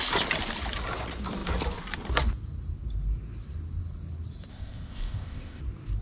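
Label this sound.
insects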